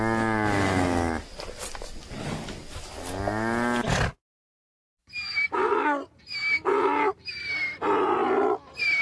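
A cow gives one long moo that rises and then falls in pitch. After a brief silence, about five seconds in, a donkey brays in a string of short calls.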